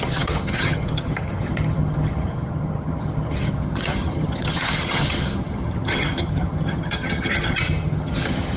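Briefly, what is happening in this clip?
Paper instruction sheet rustling and crinkling as it is handled and folded, in irregular bursts with sharp crackles.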